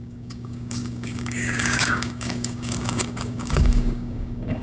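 Trading-card booster-pack wrappers crinkling and being torn open for about two seconds, then a single sharp knock about four seconds in.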